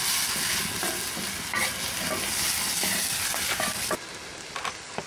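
Pepper stuffing sizzling in a skillet over a campfire while a utensil stirs it, with a few sharp scrapes against the pan. The sizzle cuts off suddenly about three and a half seconds in.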